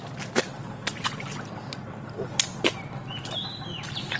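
Sharp clicks, snaps and squelches of hands and bare feet working through wet mangrove mud and roots while picking up sea snails. A rooster starts crowing near the end.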